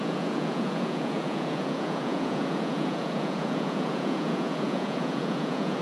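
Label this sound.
river rapids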